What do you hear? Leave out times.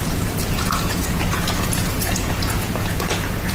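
Young White Swiss Shepherd dog eating a small piece of bread off the floor: faint, scattered chewing clicks over a low steady room hum.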